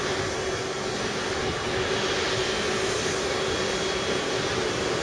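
Steady jet noise from a Japan Airlines Boeing 777 on the ground: an even rushing sound with a constant mid-pitched hum, unchanging throughout.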